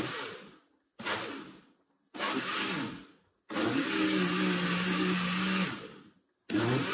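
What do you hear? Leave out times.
Oster 1100 W blender pulsed in five short bursts, each spinning down.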